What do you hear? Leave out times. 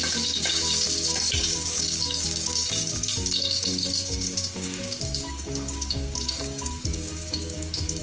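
Chopped garlic sizzling in hot oil in a steel wok, with a metal ladle scraping and tapping against the pan.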